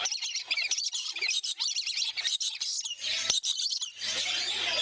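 A pair of lories screeching and chattering shrilly in quick bursts with short breaks, calls of excited birds bobbing in display.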